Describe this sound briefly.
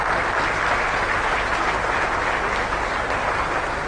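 Audience applauding, a sustained clapping that slowly dies down.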